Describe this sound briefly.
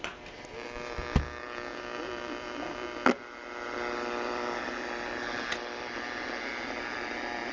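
Old six-band radio giving a buzzing hum over static.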